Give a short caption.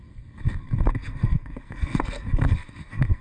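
BMX bike ridden around a concrete skatepark.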